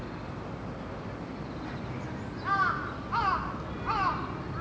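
A crow cawing three times, about two-thirds of a second apart, then once more, fainter, near the end, over steady background noise.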